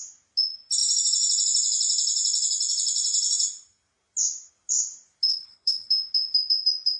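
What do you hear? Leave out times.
Caged songbird singing.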